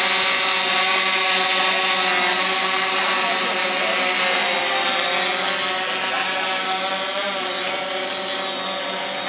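Boat engine idling steadily, an even mechanical hum.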